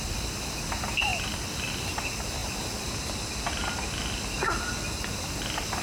種瓜路 桃米里, Puli Township - bamboo forest
Sound of insects, Frogs chirping, bamboo forest
Zoom H2n MS+XY